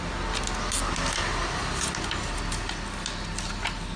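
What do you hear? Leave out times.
Scattered small clicks and ticks, with light scraping, as a smartphone display is pried and peeled off its adhesive, over a steady low hum.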